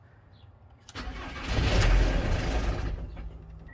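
Ford Transit 2.4 TDDI Duratorq diesel cranked on the starter with its crank angle sensor unplugged, to build oil pressure before a real start. It briefly fires, which its older mechanical injectors allow. The sound starts about a second in, is loudest around two seconds, then fades out as the engine dies.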